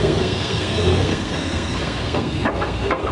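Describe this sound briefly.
Marion-Osgood Model 73 steam shovel working: steam hissing.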